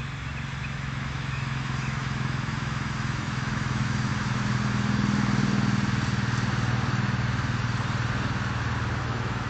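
An engine running steadily with a low hum that grows louder to a peak about five and a half seconds in, then fades again.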